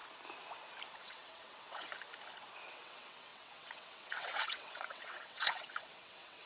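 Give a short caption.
Hands splashing and sloshing in shallow, muddy ditch water while feeling through it for fish, in a few short irregular bursts.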